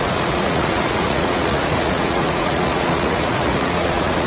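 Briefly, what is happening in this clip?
Bottling line machinery and bottle conveyors running: a steady, even machine noise with a thin high tone held throughout.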